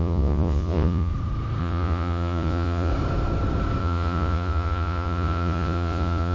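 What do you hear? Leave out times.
Motorcycle engine running on the move.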